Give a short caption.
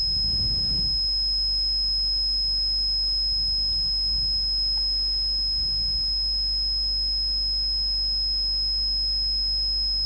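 Steady high-pitched sine tone of about 5 kHz from a computer sound-card signal generator, holding one pitch without a break.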